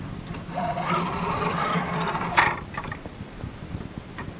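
Carriage of a CoreXY 3D printer pushed by hand along a diagonal, its linear bearings sliding on the steel rods and the toothed belts turning one stepper motor, for about two seconds; a light knock comes as the movement ends.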